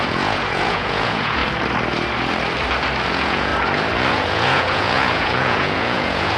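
Motorcycle engine running hard as it circles inside a wooden wall-of-death drum, its pitch swinging up and down again and again as it laps.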